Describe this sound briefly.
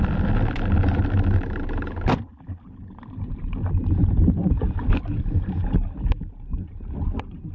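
Underwater water-rush and handling noise on a speargun-mounted camera as the diver moves, in rough swells.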